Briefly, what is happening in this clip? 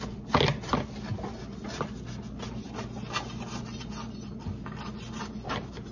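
Light kitchen handling sounds: scattered taps, clicks and scrapes of hands, utensils and dishes, over a steady low hum.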